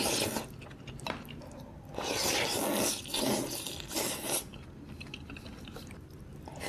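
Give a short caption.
Jjajangmyeon noodles in black bean sauce slurped and chewed close to the microphone.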